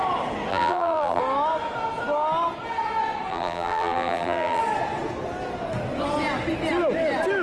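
Wrestling shoes squeaking repeatedly on the mat as two wrestlers scramble and go to the mat, over a background of crowd voices in a gym.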